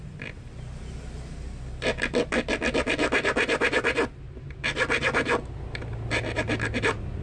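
Small round file rasping on a steel fishing hook in quick back-and-forth strokes, about nine a second. There are three runs of strokes, the first about two seconds long and the others shorter, then a single stroke near the end. The strokes are shaping and sharpening the hook's point and barb.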